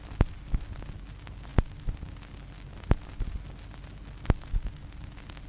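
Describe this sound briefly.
Old-recording surface noise.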